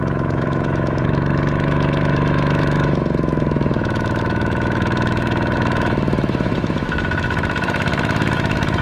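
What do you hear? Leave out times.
Single-cylinder Kubota diesel two-wheel tractor pulling a loaded trailer of rice sacks through deep mud, its engine chugging under load and growing steadily louder as it comes closer.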